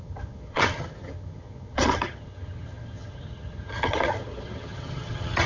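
Plastic makruk (Thai chess) pieces clacking against the board and each other as a capture is made: three sharp clacks, the second the loudest, with a softer scraping clatter between the last two.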